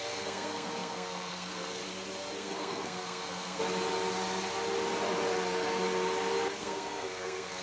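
Bissell PowerForce Helix Turbo upright vacuum cleaner running as it is pushed over a fabric sheet, a steady motor hum and whine over a rushing hiss. A little before halfway it suddenly gets louder for about three seconds, then drops back to its earlier level.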